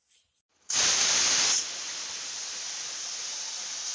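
Usha Shriram pressure cooker whistling: steam hisses out from under the weight on the vent, starting suddenly about a second in, loudest for under a second, then going on as a steady hiss. This is the cooker's first whistle, the sign that it has come up to pressure.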